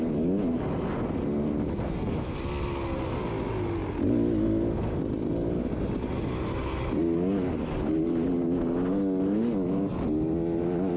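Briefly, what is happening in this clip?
Beta Xtrainer two-stroke dirt bike engine revving up and down again and again as it is ridden, the pitch rising and dropping with throttle and gear changes.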